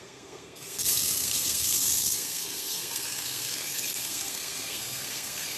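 Water running from a tap in a steady, splashing stream, starting about half a second in and growing louder again near the end.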